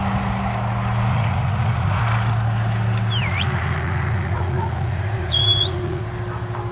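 Short high whistles over a steady low hum: one sweeps down and back up about halfway through, and a short flat whistle comes near the end.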